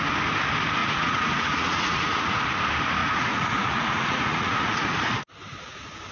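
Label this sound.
traffic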